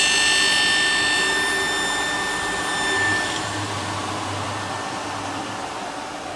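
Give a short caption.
Elumatec AF 222 end milling machine's motor and cutter running steadily.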